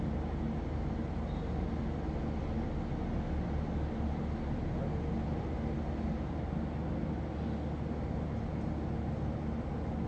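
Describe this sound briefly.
Large CNC single-column vertical turret lathe running, a steady mechanical hum with a low drone that holds the same level throughout.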